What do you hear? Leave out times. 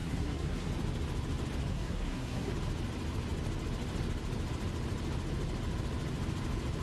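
Light helicopter's engine and rotor noise heard from inside the cabin in flight.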